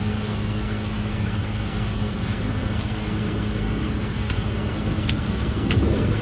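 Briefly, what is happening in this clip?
Steady low mechanical hum.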